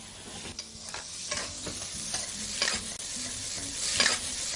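Stir-frying in a wok: a steady sizzle of frying food, with a metal ladle scraping and turning prawns and vegetables in short repeated strokes, the loudest about four seconds in.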